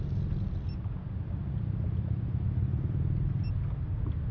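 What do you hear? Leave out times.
Steady low rumble.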